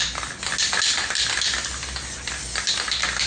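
Aerosol spray paint can spraying in many short hissing bursts.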